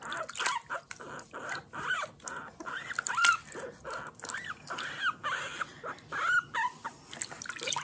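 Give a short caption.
Guinea pig squeaking while it is bathed.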